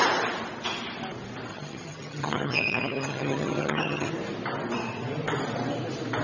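Table tennis rally: the ball clicking sharply off bats and the table in a quick back-and-forth, with strikes coming every half second or so and clearest from about two seconds in. Voices of onlookers carry on underneath.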